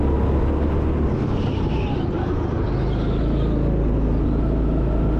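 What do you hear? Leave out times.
Go-kart running laps onboard.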